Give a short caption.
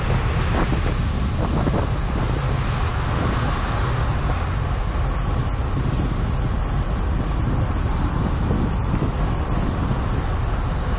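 Wind noise on a GoPro HERO9 Black's microphone on a moving road bike: a steady, mostly low-pitched roar of air rushing past.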